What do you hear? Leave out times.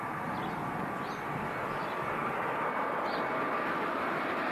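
Jet airliner's engines passing by.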